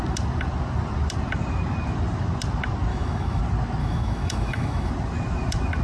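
Five pairs of sharp clicks, each pair about a quarter second apart: the buttons of an Acmount C10 cordless tire inflator pressed as its built-in LED flashlight is switched through its modes. They sound over a low steady rumble.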